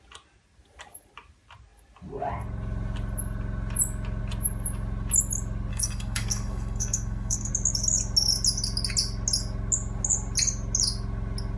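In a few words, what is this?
electric motor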